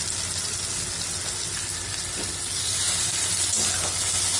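Onion, tomato and garlic paste sizzling in mustard oil in a wok, stirred with a metal spatula; the sizzle grows louder from about halfway through, with one sharp click a little before the end.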